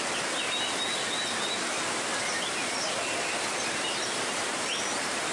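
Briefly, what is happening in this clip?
Heavy rain pouring on a roof, a loud steady rush throughout, with a white-rumped shama singing through it in short runs of quick repeated notes, several times.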